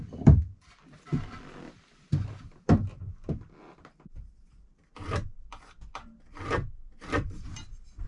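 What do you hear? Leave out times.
Woodworking on a wooden table.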